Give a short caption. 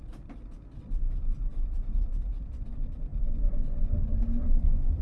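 Berlin tram heard from inside the driver's cab: it stands with a low hum and occasional clicks.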